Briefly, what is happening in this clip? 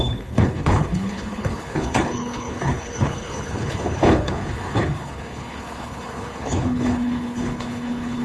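Battle Motors McNeilus rear loader garbage truck at work: its engine revs up and settles back to drive the hydraulic cart tippers and packer, with repeated bangs and knocks as carts are dumped and trash is thrown into the hopper, and hisses of air.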